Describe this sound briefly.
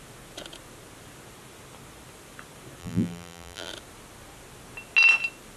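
Light taps and knocks as a metal corkscrew, corks and a small glass bottle are handled on a cloth-covered table.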